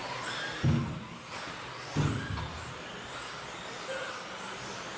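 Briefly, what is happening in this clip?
Several 1/10-scale electric 2WD off-road RC buggies racing: high motor whines rise and fall in pitch as they accelerate and brake.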